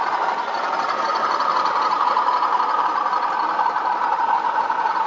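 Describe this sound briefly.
A model railway train running along the track: a diesel locomotive model hauling Cemflo bulk cement wagons.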